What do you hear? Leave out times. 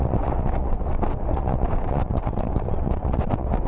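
Wind buffeting the microphone of a camera mounted on the outside of a moving car: a steady, low rumbling rush over the sound of the car driving.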